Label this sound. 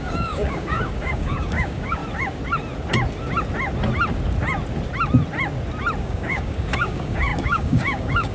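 gull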